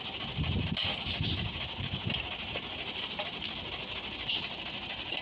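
A handful of sharp metal clinks and knocks, a second or so apart, from hand work on a stationary belt-driven wheat thresher, over a steady high hiss.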